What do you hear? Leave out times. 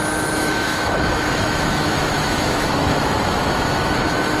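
Bixler 2 model plane's brushless electric motor and 9x6 propeller, recorded from on board in flight: a steady high whine over wind rush.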